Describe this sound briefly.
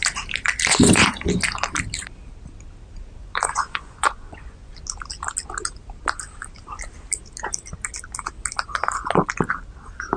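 A long-haired cat chewing raw meat close to the microphone: quick, irregular wet clicks of chewing.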